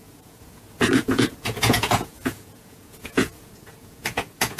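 Short sharp clicks of keys being pressed on a Commodore 64 keyboard, a few in quick succession near the end, with single clicks before them. About a second in there is a louder, unclear noise lasting a little over a second.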